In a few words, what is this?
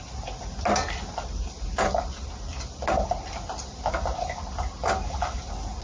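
ladle and pot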